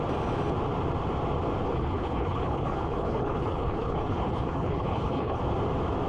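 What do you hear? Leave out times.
Steady cockpit noise inside a Cessna Citation Encore business jet on final approach with landing gear down and flaps at land: an even, low sound of airflow and turbofan engines that stays constant.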